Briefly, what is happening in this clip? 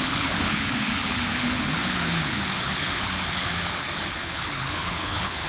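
Pulling tractor's engine running flat out under load, loud and steady.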